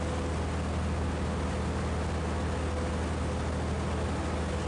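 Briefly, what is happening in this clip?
Sightseeing boat's engine running steadily at cruising speed, a low drone with a thin steady tone above it, under the rush of wind and water from the boat's motion.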